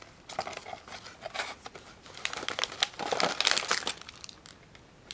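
Crinkly plastic snack bag being handled and lifted out of a cardboard box, rustling in irregular crackles that are busiest about two and a half to three and a half seconds in.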